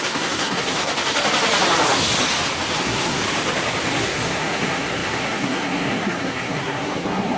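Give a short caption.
NSWGR 59 class 2-8-2 steam locomotive 5917 approaching and passing with its train.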